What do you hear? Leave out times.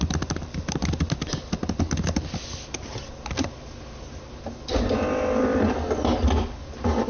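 Typing on a computer keyboard.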